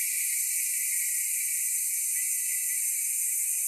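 Maxon Aggressor rear hub freewheeling as the bicycle's rear wheel spins on its own: the ratchet pawls give a loud, steady, high chainsaw-like buzz.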